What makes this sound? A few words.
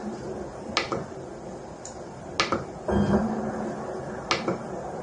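stepper motor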